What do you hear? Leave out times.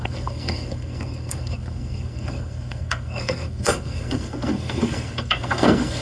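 Scattered small clicks and light knocks from hands handling a scooter's hoses, clips and plastic body panels, over a low steady hum.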